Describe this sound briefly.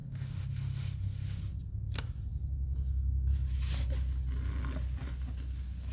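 Scraping and crinkling handling sounds as Comet cleanser powder is added to paste-covered sponges.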